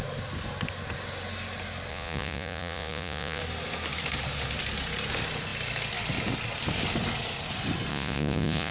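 Dual-sport motorcycle engine running as the bike rides down a rock trail toward the listener, getting louder as it nears and loudest near the end.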